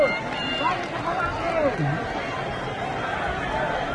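Arena crowd of fight fans shouting and chattering, many voices overlapping. A long held shout slides down in pitch and breaks off just after the start, and shorter shouts rise out of the murmur after it.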